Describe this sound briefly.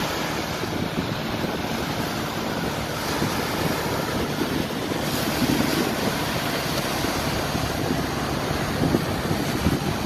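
Small waves of the Gulf of Mexico surf washing onto the beach, a steady rush with gentle swells, with wind buffeting the microphone.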